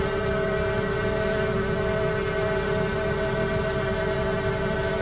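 Xiaomi Mi Drone 4K quadcopter in flight, its propellers giving a steady whine made of several held tones.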